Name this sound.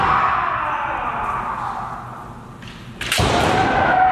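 kendo strike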